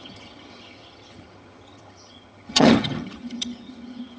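A single sharp metallic clank about three seconds in, ringing on briefly, from a 17 mm flat wrench on the cone nut of a bicycle hub axle, followed by a lighter click.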